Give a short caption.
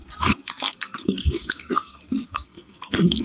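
Close-miked chewing of a soft paste eaten from a spoon.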